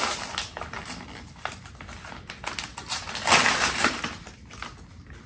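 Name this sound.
wrapping paper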